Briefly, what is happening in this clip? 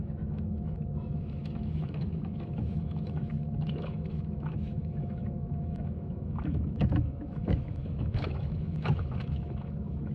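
Scattered clicks and knocks of fishing gear being handled against a plastic fishing kayak's hull, over a steady low hum.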